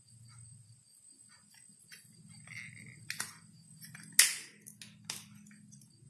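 Light plastic clicks and taps from a blender's push-button speed-switch block being handled and fitted back into the plastic base, the sharpest click a little past halfway. A low steady hum runs underneath.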